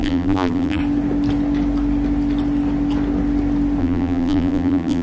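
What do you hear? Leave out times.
Close-up mouth sounds of a man eating fried rice by hand.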